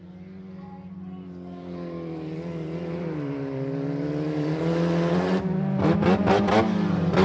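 Folkrace cars' engines approaching on the dirt track, getting steadily louder, with engine pitch rising and falling as they accelerate and lift. From a little past halfway a rough, rapid crackle of sharp cracks joins in as the cars come close.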